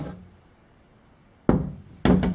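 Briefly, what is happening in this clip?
Handling noise from a steel M40 helmet being turned over in the hand.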